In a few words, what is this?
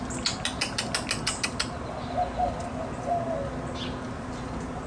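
clicking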